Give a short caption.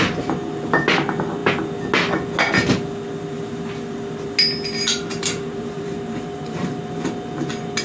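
Metal machine parts knocking and clinking together as they are handled and fitted during assembly.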